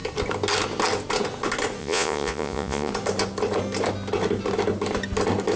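Screwdriver backing out a screw from a lawn mower's plastic transmission cover: a string of irregular clicks and light knocks from the tool.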